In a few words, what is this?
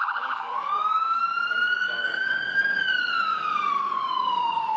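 siren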